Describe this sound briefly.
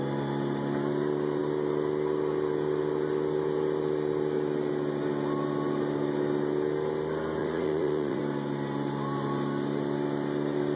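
Polaris RZR side-by-side's engine accelerating.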